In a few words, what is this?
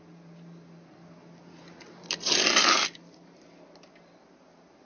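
tearing sheet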